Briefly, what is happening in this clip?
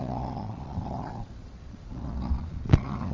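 Cardigan Welsh corgis play-growling as they wrestle, in two rough stretches.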